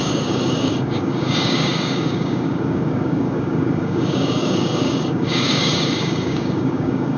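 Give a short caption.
A person breathing heavily close to the microphone.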